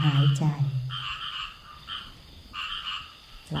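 Frogs calling: groups of short, rapidly repeated croaks, clearest in the pause between a woman's spoken words.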